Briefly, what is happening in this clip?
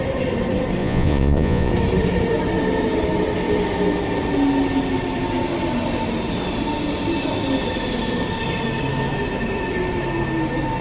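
SMRT C151 train pulling into the station, its traction motors whining in several tones that fall in pitch as it brakes.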